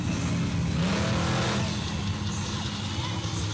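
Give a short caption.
Monster truck's big engine running loud as the truck drives across the arena.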